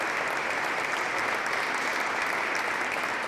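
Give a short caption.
An audience applauding steadily, with dense, even clapping throughout, recorded inside a large church.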